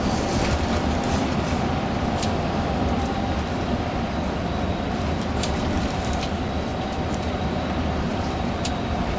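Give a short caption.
Cabin noise of a moving tour coach: a steady drone of engine and tyres on the road, with a faint constant whine and a few light clicks or rattles.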